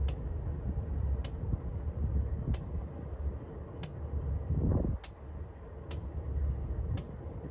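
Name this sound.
freight train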